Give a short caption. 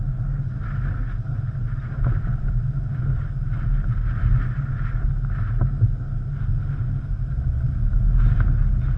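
4x4 crawling over a rocky dirt trail, heard from a hood-mounted camera: a steady low engine and drivetrain rumble mixed with wind on the microphone, with scattered knocks and clatter as the tyres go over rocks.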